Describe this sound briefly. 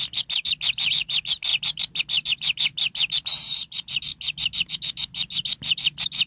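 White-throated kingfisher nestlings giving a rapid, unbroken run of high begging chirps in their nest burrow.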